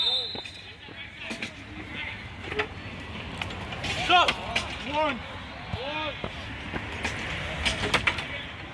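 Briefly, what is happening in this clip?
Shouting voices of players and sideline onlookers during a box lacrosse game, with scattered sharp clacks of sticks and ball.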